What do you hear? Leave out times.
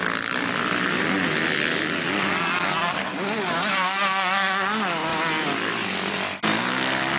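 Motocross motorcycle engines revving hard, their pitch rising and falling again and again as the throttle opens and closes and the riders shift gear.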